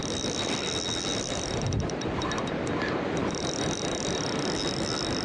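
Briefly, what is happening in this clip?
Spinning reel being cranked.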